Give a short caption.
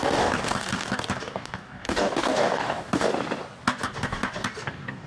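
Aerial fireworks going off in rapid volleys.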